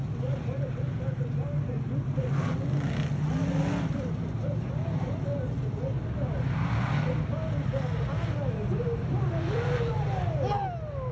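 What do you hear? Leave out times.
Dirt modified race cars' V8 engines running at speed around the track, their pitch rising and falling as cars pass, under a steady low drone from the field.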